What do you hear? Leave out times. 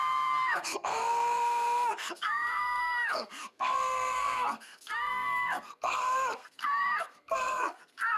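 A person screaming in a high voice: several long, held screams.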